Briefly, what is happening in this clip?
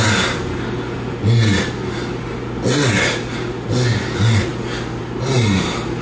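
A man's hard exhales with short grunts that fall in pitch, one with each strain of his dumbbell raises.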